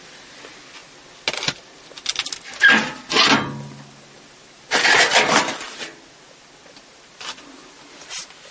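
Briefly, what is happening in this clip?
Sheet-metal access panel of a forced-air furnace being taken off: a few small clicks.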